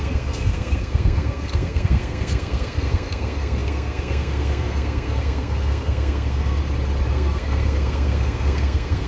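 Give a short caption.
A delivery truck's engine running steadily nearby as a low rumble.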